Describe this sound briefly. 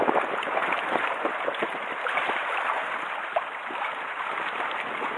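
Sea water washing and splashing against shore rocks: a continuous wash full of small slaps and gurgles.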